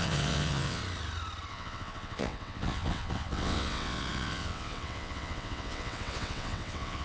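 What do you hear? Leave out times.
A few faint clicks.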